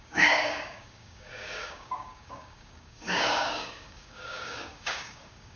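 A man breathing hard from strength training: three strong, rushing exhales about three seconds apart, with weaker breaths between them, and a few faint clicks.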